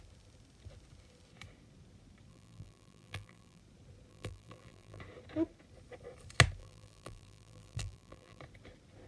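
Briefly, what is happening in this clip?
Hands pressing and smoothing strips of gaffer tape onto a creased silver packaging cover: soft scattered rustles and crinkles with sharp taps and clicks.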